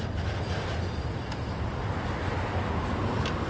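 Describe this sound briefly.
Freight train's container wagons rolling past on the rails: a steady loud rumble of steel wheels.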